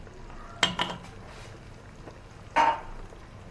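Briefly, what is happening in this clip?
Kitchenware knocking.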